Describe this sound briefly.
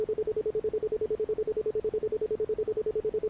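A 432 Hz isochronic tone: a single pure tone pulsed on and off in a rapid, even rhythm.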